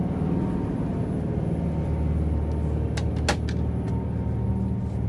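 Steady low drone of the boat's engine, heard inside the cabin. A couple of sharp clicks from the cabin door's latch come a little over two and a half seconds in.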